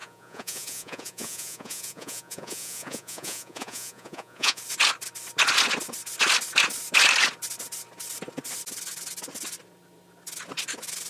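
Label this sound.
spray paint can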